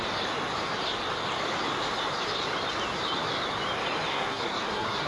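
Small birds chirping here and there, short high calls over a steady outdoor background hiss.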